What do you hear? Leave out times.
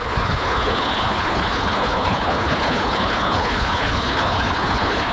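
A train passing at speed.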